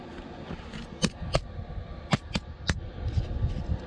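Handheld camera being fumbled with: five sharp clicks in under two seconds, then soft knocks of handling, over the steady blowing of a fan heater.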